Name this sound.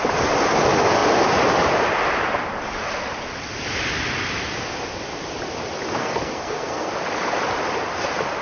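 sea waves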